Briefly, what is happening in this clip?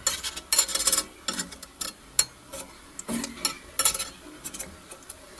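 Pakoras deep-frying in hot oil in a steel kadai: irregular faint crackles and pops, coming in denser clusters as the fritters are stirred with a steel skimmer, its metal clinking against the pan.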